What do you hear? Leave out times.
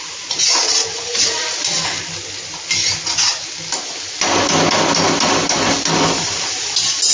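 A perforated steel ladle stirring and scraping pea-and-masala gravy in a hot iron kadhai, clicking against the pan over a steady sizzle.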